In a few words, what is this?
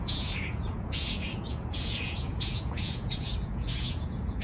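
birds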